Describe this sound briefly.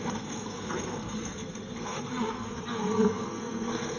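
A crowded colony of honey bees in a nuc box buzzing: a steady hum of many wings whose pitches waver and overlap, with a couple of brief taps.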